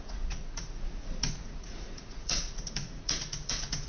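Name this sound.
computer keyboard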